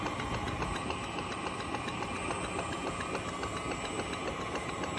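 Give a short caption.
Water gushing steadily from a solar-powered tube well's outlet pipe into a channel, with the pump running as a steady mechanical hum underneath.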